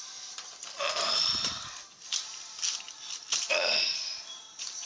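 Plastic Rock'em Sock'em Robots figures clattering as they are knocked about and tumble out of the ring: a few sharp plastic clacks, with two short scraping, squeaky passages.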